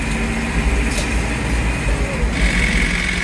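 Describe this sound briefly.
Scania K230UB OmniLink single-deck bus with a ZF Ecomat automatic gearbox accelerating, its whine rising in pitch as it gathers speed.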